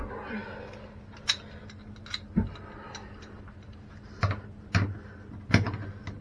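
Scattered sharp metal clicks and taps of tongue-and-groove pliers being handled and worked against the old closet bolts on a toilet flange, over a faint steady low hum.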